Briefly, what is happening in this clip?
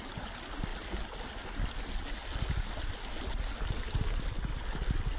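Shallow creek water rushing and gurgling over stones in a riffle, heard close up from the water's surface. A steady, loud wash of sound.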